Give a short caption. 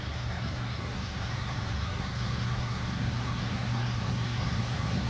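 Diesel engines of approaching CSX freight locomotives, a steady low rumble that grows louder as the train comes closer.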